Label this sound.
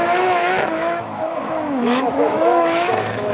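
drift car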